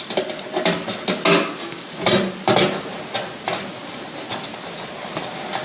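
Small irregular metal clicks and scrapes from pliers tightening a motherboard mount standoff into a PC case's steel motherboard tray. The clicks thin out about halfway through.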